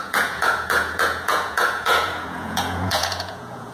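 Plastic spoon tapping the bottom of an upturned white glue bottle, knocking the last of the glue into the bowl: quick sharp taps, about three to four a second, stopping about two seconds in, with two more taps shortly after.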